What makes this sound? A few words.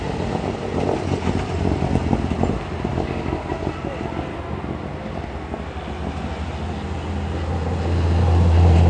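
race car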